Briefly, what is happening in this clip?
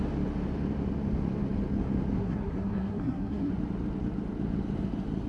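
Honda sport bike's engine running steadily at road speed under the rush of wind and road noise, heard from the rider's seat.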